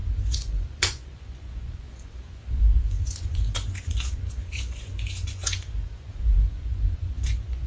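Clear plastic piping bag squeezed over soft slime: scattered small crinkles and wet clicks, a few at first, then a dense cluster in the middle and a couple more near the end.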